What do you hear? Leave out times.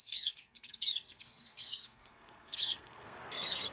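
Bar-winged prinia (ciblek) singing in rapid, excited runs of sharp, downward-slurred chirps, nearly without pause and with only short breaks between phrases.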